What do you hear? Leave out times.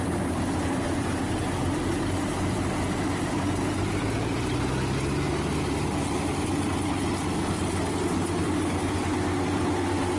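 YAMAH DC105 Plus combine harvester running steadily as it cuts and threshes lodged rice in soft, boggy ground.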